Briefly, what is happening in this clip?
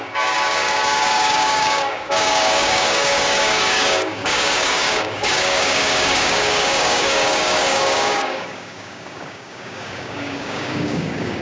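EMD SD70ACe diesel locomotive sounding its air horn in a series of long blasts as it approaches, over the low drone of its engine.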